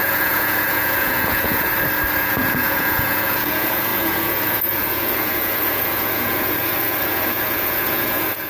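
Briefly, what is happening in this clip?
Small metal lathe running steadily, with a motor hum and whine, while a twist drill held in the tailstock chuck drills into a piece of metal bar stock.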